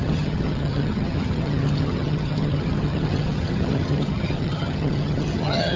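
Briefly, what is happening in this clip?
Loud, steady low rumble of wind and road noise inside a box-body Chevrolet Caprice cruising at highway speed.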